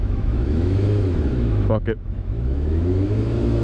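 Sportbike engine revved up and eased off twice, its pitch rising and falling each time.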